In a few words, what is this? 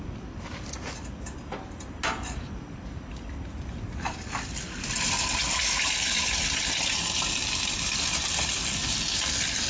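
frying eggs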